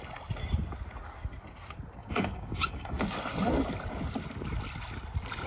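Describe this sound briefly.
Water sloshing and splashing around a sea kayak and its paddle as the paddler sculls and leans over into a roll.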